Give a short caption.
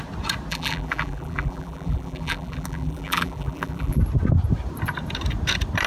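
Steel nut being spun by hand onto a threaded 3/8-inch bolt against a washer.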